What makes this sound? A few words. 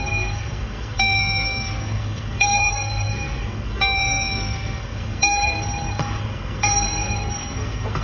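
level crossing bell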